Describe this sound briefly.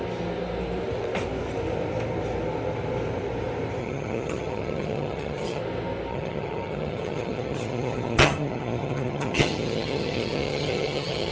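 Steady hum and rumble of an LIRR M7 railcar heard inside its restroom, broken by a few sharp clacks, among them the plastic toilet lid being raised.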